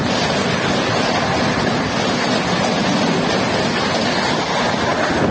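Red-and-grey LHB passenger coaches rushing past at high speed: a loud, steady rush of steel wheels on rails and displaced air. It stops suddenly near the end.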